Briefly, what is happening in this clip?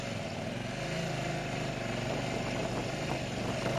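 Off-road motorcycle engine running under changing throttle, its pitch rising and falling.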